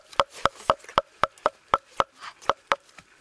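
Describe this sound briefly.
Wooden pestle pounding red chilies in a wooden mortar.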